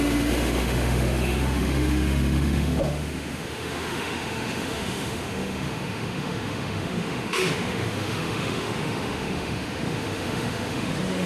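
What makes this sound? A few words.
truck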